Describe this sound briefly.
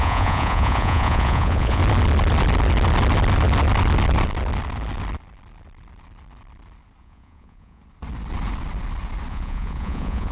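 Starship SN11's three Raptor engines firing on ascent, a loud steady roar with heavy low rumble, heard through the livestream feed.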